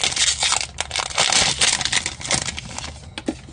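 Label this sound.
foil wrapper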